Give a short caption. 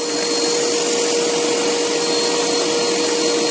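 Vacuum cleaner running steadily, a constant whine over rushing air.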